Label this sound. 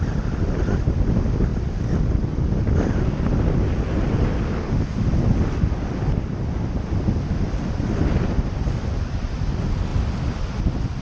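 wind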